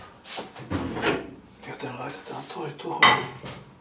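Kitchenware being handled: a frying pan lifted and set on an electric hob, with separate knocks about half a second and a second in and a louder clatter a little past three seconds.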